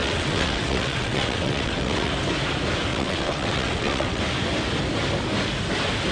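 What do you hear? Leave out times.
Narrow-gauge train rolling along the track, heard from an open car: a steady, loud rumble of the wheels and cars on the rails.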